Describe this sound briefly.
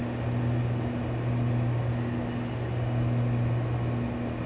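Piper Seneca III twin-engine light aircraft heard from inside the cabin on landing approach: its two turbocharged six-cylinder piston engines and propellers run as a steady deep drone, with a slow, regular swell and fade in level.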